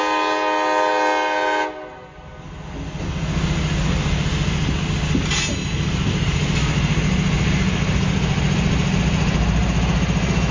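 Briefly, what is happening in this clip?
Air horn of a leading CSX SD70MAC diesel locomotive sounding the grade-crossing signal: long, long, short, long. A bell dings steadily before the horn starts. Afterwards the two light diesel locomotives rumble past close by.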